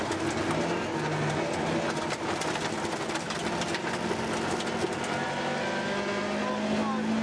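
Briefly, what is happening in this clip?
Rally car engine running hard under load, heard from inside the cabin, its pitch stepping up and down with the gear changes, over steady gravel road noise with many sharp ticks of stones striking the car's underside.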